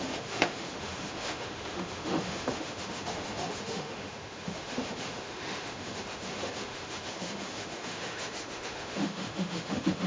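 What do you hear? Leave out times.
Cloth rubbing along an acoustic guitar's fingerboard, wiping fretboard oil in and off: faint, uneven rubbing with a few light knocks.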